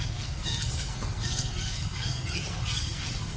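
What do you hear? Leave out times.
Many short, high-pitched chirping squeaks in quick succession over a steady low rumble.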